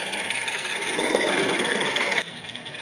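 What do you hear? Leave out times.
Small live-steam garden-railway locomotive running past with its wagons: hissing steam and wheels rattling on the track, growing louder as it nears.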